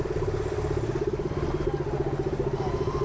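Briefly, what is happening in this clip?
KTM Duke 200's single-cylinder engine running steadily with a fast, even pulse while the bike rolls slowly through floodwater.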